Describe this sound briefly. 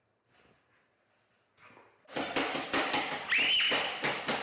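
Feet thumping on a Cybex treadmill deck.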